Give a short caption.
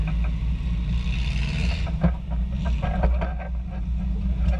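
Jeep engine running at low speed while crawling along a rough dirt trail, heard as a steady low rumble from the camera on the hood. Frequent knocks and rattles come through it.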